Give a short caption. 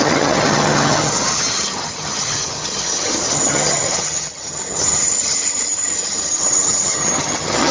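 Autorack freight cars rolling past close by: a steady rumble and rattle of steel wheels on rail, with high, wavering wheel squeal running over it.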